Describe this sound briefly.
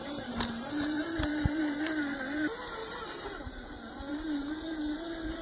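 Electric motor and gearbox of an MN86K RC crawler whining as it drives, the pitch rising and falling gently with the throttle.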